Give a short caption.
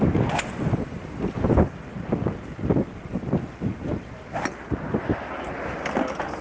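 Uneven low rumbling noise throughout, broken by a few sharp clicks.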